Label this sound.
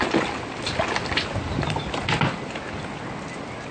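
water splashing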